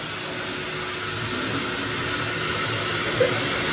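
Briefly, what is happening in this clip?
Steady rushing noise, like a fan or small motor, with a faint hum, broken by several abrupt cuts.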